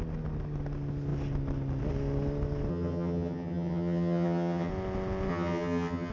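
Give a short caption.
Sport motorcycle engine running hard on a race track, heard from the bike itself.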